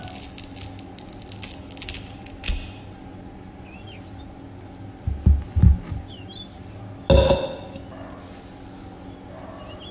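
Crackling and rustling as a banana is broken off the bunch, then soft thumps of bananas set down on a wooden tabletop. About six and a half seconds in comes a single sharp clink with a short ring, a blender jar set down. Faint bird chirps sound in the background.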